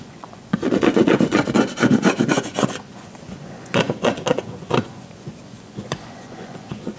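Green plastic weatherstrip stick scraping leftover rubber weatherstrip residue off a chrome beltline molding: a quick run of scraping strokes about half a second in, then a few scattered single strokes.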